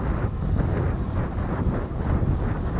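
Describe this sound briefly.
Wind buffeting the microphone of a GoPro Hero 6 Black on a moving mountain bike, a steady rush with a deep rumble underneath.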